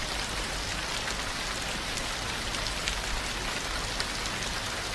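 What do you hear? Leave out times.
Steady rain falling on a surface: an even hiss with scattered drop ticks and a low rumble underneath, unchanging throughout.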